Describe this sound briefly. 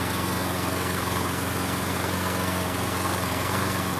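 Craftsman push mower's small engine running steadily.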